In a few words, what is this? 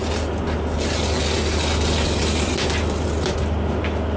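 cardboard box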